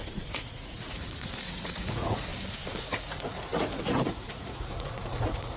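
Chicken sizzling on a grate over glowing charcoal, a steady hiss with scattered crackles and pops.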